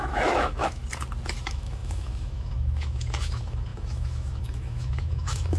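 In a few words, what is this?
zipper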